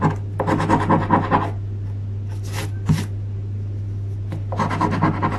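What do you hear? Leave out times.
A coin scratching the scratch-off coating from a paper scratchcard in three short bouts of rapid back-and-forth strokes, with a couple of light clicks between them.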